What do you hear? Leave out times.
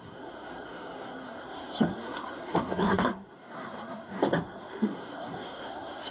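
Freshly resawn oak blocks being handled and set down on a table saw's metal table: several short wooden knocks and clatters.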